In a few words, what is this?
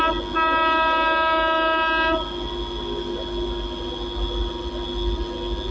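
train horn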